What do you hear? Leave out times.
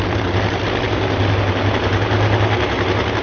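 Nitro funny car engines idling with a steady low drone.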